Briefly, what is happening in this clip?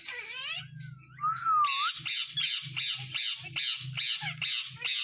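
Indian ringneck parakeets squawking.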